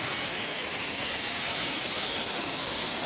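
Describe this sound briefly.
Rushing water of a waterfall cascading over rocks on a mountain stream.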